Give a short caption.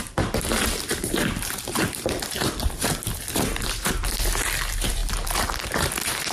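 Green slime mixed with foam beads being kneaded, pressed flat and stretched by hand: dense runs of sticky crackling and popping, with a few quieter pauses between handlings.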